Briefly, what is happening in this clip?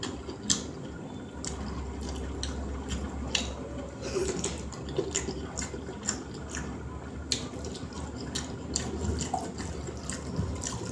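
Close, wet eating sounds of rice mixed with sambar being eaten by hand: chewing and lip smacking with many short, irregular clicks, and now and then a longer, louder wet sound.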